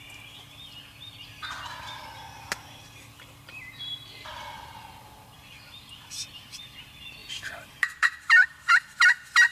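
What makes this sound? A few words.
turkey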